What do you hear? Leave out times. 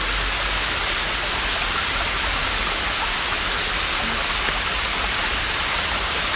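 Steady rushing outdoor ambient noise with no distinct events, like running water.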